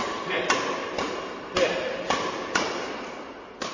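Badminton racket striking shuttlecocks in quick flat drives: a string of sharp cracks, about two a second, each with a short echo of a large hall.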